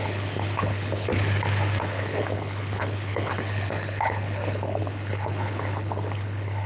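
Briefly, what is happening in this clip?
Wooden spoon stirring diced vegetables in a dark baking tray as they are sautéed in butter: light, irregular clicks and scrapes of the spoon against the tray, with a steady low hum underneath.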